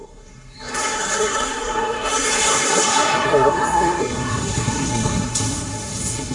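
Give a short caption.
CC206 diesel-electric locomotive sounding its multi-tone horn in two long blasts.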